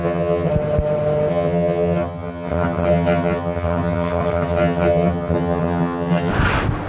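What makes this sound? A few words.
CNC mill motor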